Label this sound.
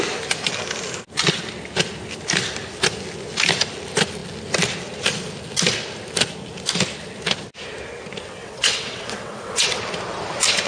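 speed skates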